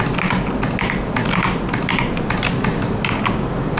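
Computer keyboard keys pressed in short, irregular runs of clicks, a dozen or so, as shortcuts are entered while working in Blender.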